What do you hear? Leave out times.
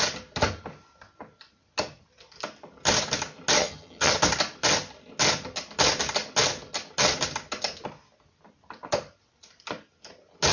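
Brunsviga pinwheel mechanical calculator being worked by hand.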